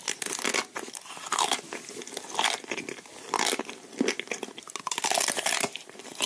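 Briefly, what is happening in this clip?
Close-miked biting and chewing of chocolate-coated ice cream bars: the hard chocolate shell cracks and crunches in many quick sharp snaps between softer wet chewing.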